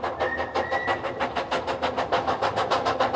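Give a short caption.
Quarry Hunslet 0-4-0T narrow-gauge steam locomotive working a train, its exhaust beats quickening and growing louder as it approaches and passes close by, with wheels clattering over the rails.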